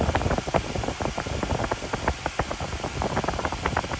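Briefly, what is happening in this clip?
Wind buffeting the phone's microphone: a steady rushing noise with irregular low, fluttering thumps.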